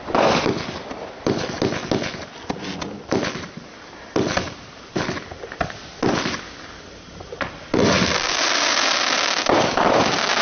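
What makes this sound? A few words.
firework cake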